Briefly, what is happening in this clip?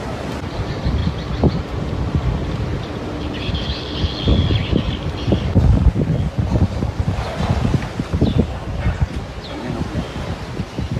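Outdoor ambience.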